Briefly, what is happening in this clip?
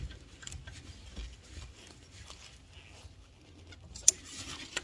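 Scattered light clicks and metal clinks of a socket wrench being worked on a rear brake caliper's top guide pin bolt as it is undone.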